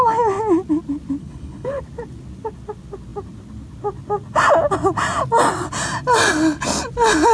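A woman crying: wavering, falling whimpers at first, a few faint short cries, then from about halfway in loud gasping sobs mixed with whimpers.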